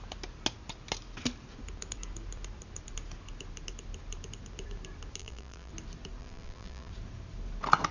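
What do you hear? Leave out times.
Plastic model-kit runners being handled, clicking and ticking sharply many times as the parts knock together.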